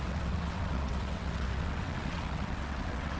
Bratislava-Old Town, Slowakei - prazska 01
Bratislava, Slovakia, 2 April 2016